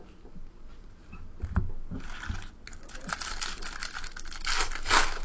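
Foil wrapper of a Bowman baseball card pack crinkling and tearing open, loudest near the end, after a soft thump about two seconds in.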